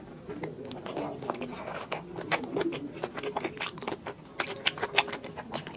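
Close-miked chewing and biting of braised pig's trotter with rice: wet, sticky mouth clicks and smacks at an irregular pace.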